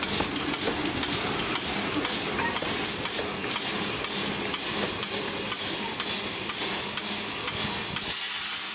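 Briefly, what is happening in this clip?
Orenstein & Koppel narrow-gauge steam locomotive Elf running past with its train: a dense hiss of steam with a constant fine clicking and crackling from the running gear and wheels on the rails.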